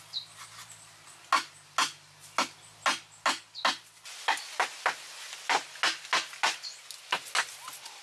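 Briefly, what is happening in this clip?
Sickle knife chopping and knocking on hollow bamboo poles.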